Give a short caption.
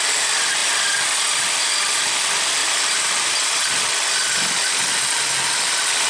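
Jigsaw running steadily while its reciprocating hacksaw blade cuts through a thin-walled rectangular steel tube, with the overlong, untrimmed blade rattling as it vibrates.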